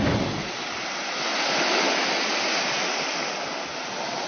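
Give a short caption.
Small waves washing onto a sandy beach, an even hiss of surf that swells and eases.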